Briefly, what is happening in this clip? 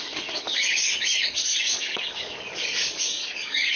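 A steady chatter of many small caged birds chirping, with wing flapping and a few sharp knocks among the cages.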